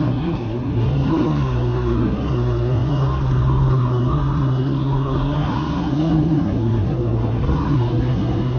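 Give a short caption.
Honda XL125S's single-cylinder four-stroke engine revving hard under load as the bike is ridden off-road, its pitch climbing and dropping over and over with throttle and gear changes.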